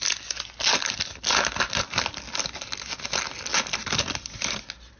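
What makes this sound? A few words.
card pack wrapper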